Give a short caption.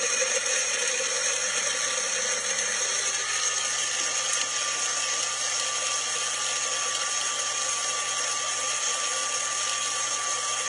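Magic Bullet blender motor running steadily, blades churning soaked almonds, water and dates into almond milk.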